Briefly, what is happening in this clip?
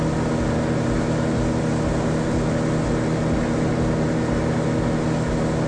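Outboard motor pushing an inflatable boat at speed.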